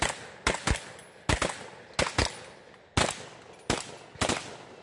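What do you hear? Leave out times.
Several shotguns firing rapidly at once at steel targets, shots coming close together and overlapping.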